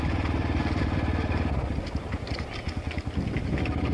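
Small motorcycle engine running with a rapid, even firing pulse. It eases off a little in the middle and picks up again near the end.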